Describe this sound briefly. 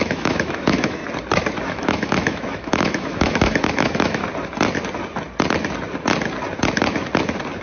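Fireworks display: an unbroken run of sharp bangs, pops and crackling as shells and fountains go up and burst, coming in denser flurries now and then.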